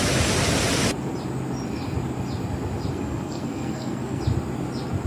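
Steady rushing of waterfall and stream water that cuts off abruptly after about a second and a half, giving way to quieter forest ambience with faint, short, high chirps repeating about twice a second.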